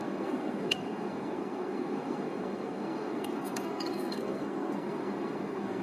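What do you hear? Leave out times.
A metal fork clinking against a ceramic plate a few times.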